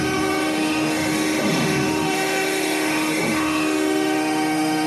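Many semi-truck air horns sounding together at once, a loud, unbroken chord of steady tones.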